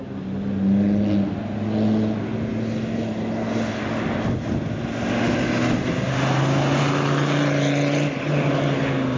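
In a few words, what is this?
car engine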